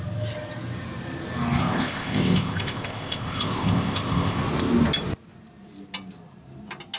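Metal clinks and taps of tools and parts being handled, over a busy background noise that cuts off suddenly about five seconds in, leaving scattered light taps.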